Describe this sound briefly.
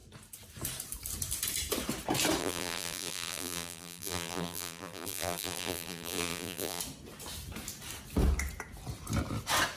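Pit bull moving about on a tile floor: scattered clicks and knocks.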